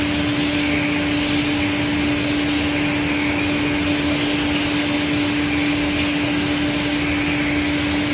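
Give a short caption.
A 1988 Aschersleben SZ 2000x1500x9000 guideway grinding machine running.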